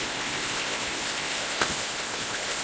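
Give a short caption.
Light rain falling as a steady, even hiss, with two faint ticks of drops.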